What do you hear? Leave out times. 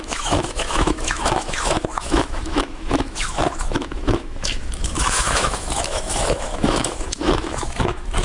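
Freezer frost being bitten and chewed close to a clip-on microphone: a constant run of loud, crunchy, crackling crunches.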